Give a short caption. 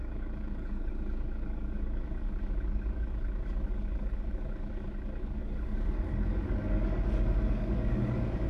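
Mercedes-Benz Citaro Facelift city bus running, its engine note steady with slow shifts in pitch as its speed changes.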